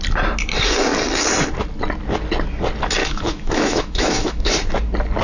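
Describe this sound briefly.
Close-miked chewing of crisp, crunchy spaghetti squash strands: a quick run of sharp crunches and bites.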